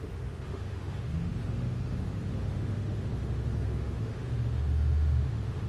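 Low rumble of a passing motor vehicle, growing from about a second in and loudest around five seconds in.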